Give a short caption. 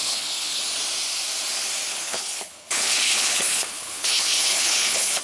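Plasma cutter cutting steel: a steady hiss of air and arc in several runs with short breaks.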